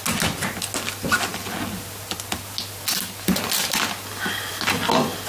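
Sharp kitchen knife cutting through a king crab leg's shell on a cutting board: irregular crisp clicks and cracks of blade on shell and board, a quick cluster about three to four seconds in and a loud crack about five seconds in.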